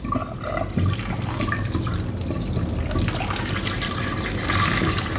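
Kitchen tap running steadily into a stainless-steel sink, splashing as food is rinsed under it in a bowl and mesh strainer.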